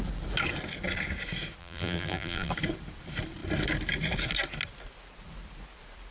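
Leaves and twigs rustling and crackling against the camera as it is pushed through dense undergrowth, with sharp snaps of twigs, the loudest about half a second in. The crackling stops about four and a half seconds in.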